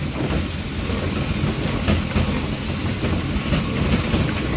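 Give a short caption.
Rain and running noise heard from inside a vehicle's cabin as it drives slowly in the wet: the engine and tyres run steadily low while rain hits the windscreen and the wipers sweep across it.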